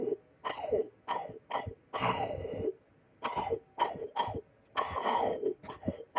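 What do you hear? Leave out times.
Exaggerated ASMR-style eating sounds.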